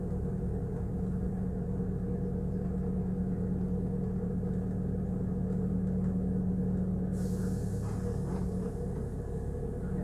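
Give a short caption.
Interior of a regional train: a steady motor hum and wheel rumble as the train slows into a station.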